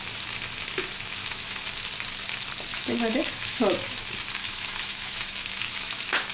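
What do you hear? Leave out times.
Tomato and onion sauce with chilli powder and chilli flakes sizzling steadily in oil in a frying pan, with scattered crackles. A few sharp clicks cut through.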